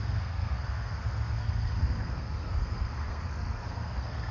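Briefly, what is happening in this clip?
Steady outdoor ambience on a rainy morning: an even hiss over a constant low rumble, with no distinct events.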